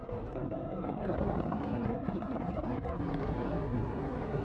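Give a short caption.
2007 Triumph America's 865cc parallel-twin engine running under way, with wind rushing over a helmet-mounted microphone.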